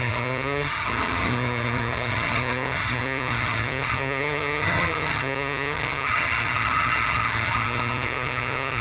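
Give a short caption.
Kawasaki dirt bike engine revving hard and shifting through the gears at speed, its pitch climbing in steps and falling back several times. Wind rushes over the helmet-mounted microphone throughout.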